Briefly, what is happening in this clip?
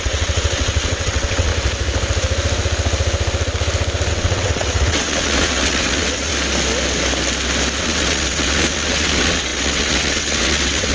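A vehicle's engine running steadily at low speed, under a steady hiss of road and wind noise.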